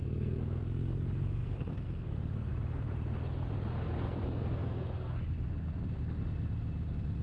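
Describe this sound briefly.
Harley-Davidson Iron 883's air-cooled V-twin engine running as the motorcycle is ridden.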